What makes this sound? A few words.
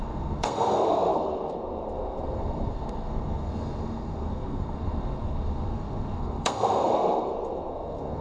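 pistol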